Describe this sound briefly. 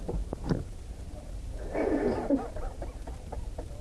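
Muffled, stifled laughter and low voices.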